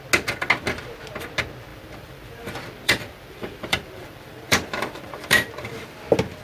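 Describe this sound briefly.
Irregular sharp clicks and knocks of the HP LaserJet 1320's plastic covers and control panel being handled and snapped into place.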